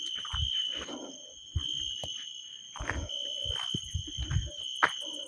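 Crickets trilling a steady high tone that breaks off and starts again every second or so, with scattered soft thumps and knocks of footsteps on a dirt path.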